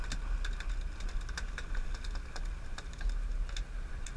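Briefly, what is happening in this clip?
Steady rumble of a fishing boat's engine and wind, with irregular sharp clicks and ticks scattered throughout.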